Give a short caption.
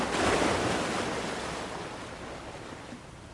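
Ocean surf: waves breaking and washing up a beach, a rushing hiss that swells and fades.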